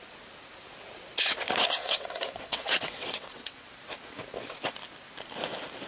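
Handling noise from a small Contour action camera being moved over model railroad scenery: a cluster of quick scraping clicks and rustles from about one to three seconds in, then faint scattered ticks.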